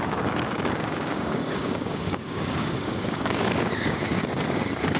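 Wind buffeting the microphone on a moving motor scooter, a loud, steady rush with the scooter's running and road noise beneath it.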